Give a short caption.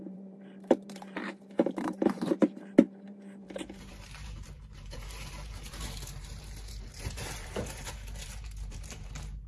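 RG58 coax cable being wound by hand round a ribbed plastic bottle to make a coil.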